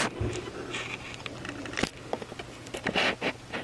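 Handling noises around a resin 3D printer: short rustles near the start and about three seconds in, and one sharp click about two seconds in, the loudest sound.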